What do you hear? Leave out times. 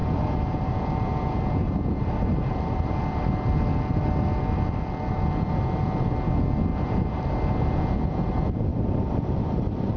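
Wind rushing over the airframe of an Airfield Extreme Surfer 2400mm RC glider in flight, loud on the onboard camera's microphone.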